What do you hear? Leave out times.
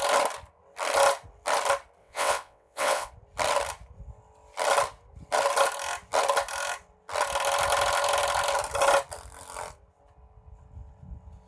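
Homemade mini grass chopper driven by a salvaged toy-car electric motor, cutting grass fed into it in a rapid series of short, loud bursts.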